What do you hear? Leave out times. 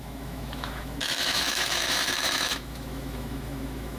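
Electric arc welding of steel square tubing in short runs.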